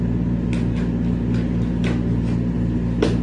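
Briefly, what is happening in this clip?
Scattered light knocks and clicks, several in quick clusters, over a steady low hum.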